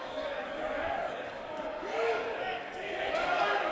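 Echoing gymnasium sound during a dodgeball game: faint, distant player voices calling across a hardwood-floored hall, with rubber dodgeballs bouncing on the floor.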